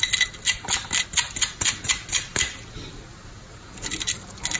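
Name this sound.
cleaning brush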